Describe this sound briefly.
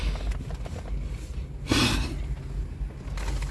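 Close-up eating sounds of a doner kebab in naan wrapped in a paper cone.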